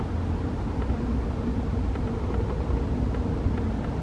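Steady, distant low rumble of a FedEx Boeing 757 freighter's jet engines as it flies high overhead.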